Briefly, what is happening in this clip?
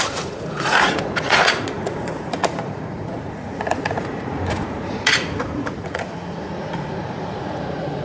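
Irregular clicks and light taps of a small screwdriver and tweezers on screws in a laptop's plastic bottom cover, with quieter handling noise between, as stuck screws are worked loose and lifted out.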